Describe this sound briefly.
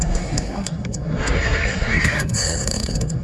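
Spinning reel cranked to retrieve line on a hooked fish, its gears and rotor whirring and clicking in spells of turning.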